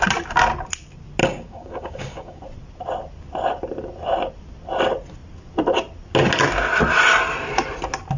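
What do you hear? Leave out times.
Hard plastic Playmobil toy pieces being handled: irregular clicks, taps and knocks as parts are picked up, moved and set down on a wooden tabletop.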